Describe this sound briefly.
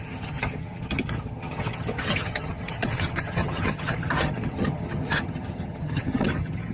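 Crackling, rustling and scraping of a car door's sound-deadening membrane being cut free of its adhesive with a sharp utility knife and peeled back, with scattered small clicks.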